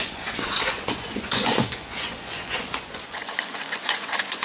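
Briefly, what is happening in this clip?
Plastic door evaporation barrier crinkling and rustling as it is handled and pressed back onto the inner door panel, with many short irregular crackles and taps.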